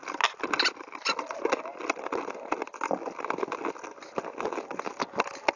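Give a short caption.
Hands working a blue plastic remodel electrical box, with its back tabs pushed in and electrical cable fed through: a steady run of small clicks, taps and plastic scrapes.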